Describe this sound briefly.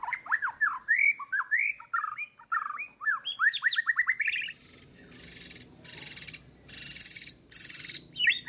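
White-rumped shama (murai batu) singing loudly: a long, varied run of rapid whistles, trills and chattering phrases.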